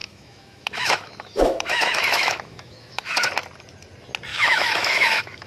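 Plastic toy dump trucks being pushed over sandy dirt in several short goes: bursts of scraping and crunching from wheels on grit, with a few sharp plastic clicks and one thump.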